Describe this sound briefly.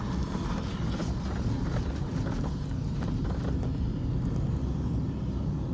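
Steady low rumble of road and engine noise from inside a moving vehicle, with scattered small knocks.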